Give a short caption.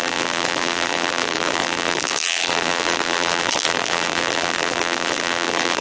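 Steady whirr of a van's engine bay with the electric radiator cooling fans running, broken several times by short hissing bursts.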